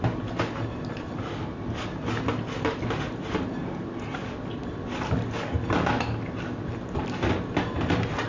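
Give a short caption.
Kitchenware clinking and knocking in a run of small irregular taps while a raw chicken is handled and seasoned.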